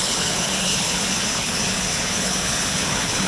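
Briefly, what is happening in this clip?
Jet engines of T-50B aerobatic jets, loud and steady, with several high whines sliding slowly down in pitch.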